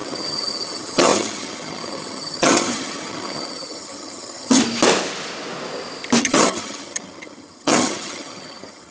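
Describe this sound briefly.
Standard Fireworks Euphoria firework cake firing shot after shot.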